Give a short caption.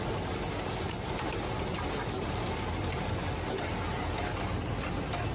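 Automatic wire cutting, stripping, crimping and housing-insertion machine running: a steady mechanical hum broken by frequent short, sharp clicks and knocks from its working strokes.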